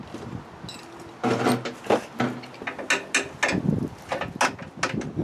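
Rusty steel snow-plow push frame clanking and rattling as it is handled and fitted to a garden tractor: irregular metal knocks and clinks, starting about one and a half seconds in.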